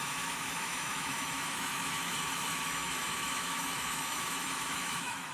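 Electric food processor running steadily, its blades puréeing a wet mixture of tomatoes, onions and spices. It is switched off near the end.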